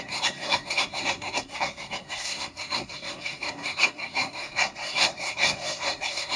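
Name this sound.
scraping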